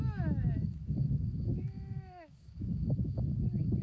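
A person's voice making wordless, drawn-out high tones: a sliding call in the first second, then a held note that drops away about halfway through. Under it runs a steady low rumble.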